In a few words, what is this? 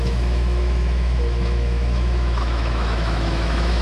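skid-steer loader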